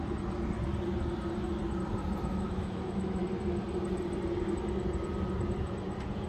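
Steady low engine rumble, like a vehicle idling, holding an even level throughout with a faint steady hum over it.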